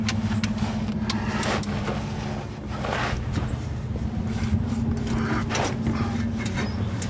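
Socket ratchet being worked on a pickup truck's oil drain plug: scattered irregular clicks and light metal taps, over a steady low hum.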